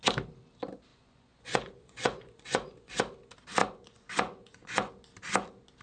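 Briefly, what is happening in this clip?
Kitchen knife chopping vegetables on a cutting board: a few separate cuts.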